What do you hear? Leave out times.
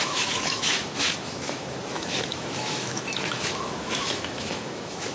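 Irregular light scratching and rustling of small paws and bodies scrabbling on dry dirt and dead leaves, a baby macaque and a puppy tussling, with scattered sharp little clicks.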